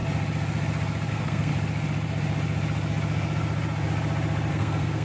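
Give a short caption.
Vertical band sawmill running steadily as its band blade saws through an old teak log: a loud, even mechanical drone that holds constant throughout.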